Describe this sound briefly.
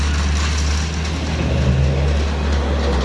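Diesel engines of heavy construction machinery running: a steady deep drone with mechanical noise over it.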